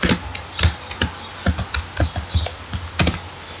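Computer keyboard typing: a dozen or so separate key clicks at an uneven pace, a few a second.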